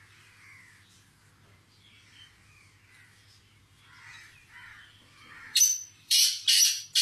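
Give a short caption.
White-plumaged black francolin (kala teetar) calling. One sharp note.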